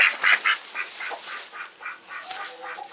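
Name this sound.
poultry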